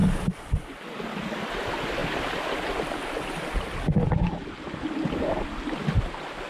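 Steady rushing of flowing stream water, swelling a little through the middle, with a few short low thumps: two near the start, a cluster about four seconds in and one more near the end.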